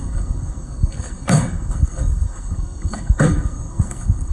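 Plastic water bottle knocking down onto a concrete stepping stone during bottle flips: two sharp knocks, about one and a half seconds in and again about three and a half seconds in, with a few lighter taps between.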